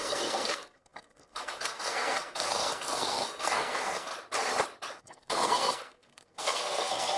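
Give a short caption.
Milwaukee M18 cordless chainsaw run in short bursts as it cuts wood, starting and stopping abruptly many times.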